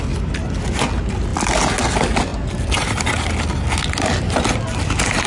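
Corrugated cardboard packaging being torn and pulled apart by hand: irregular ripping and crumpling, with a louder tear near the end.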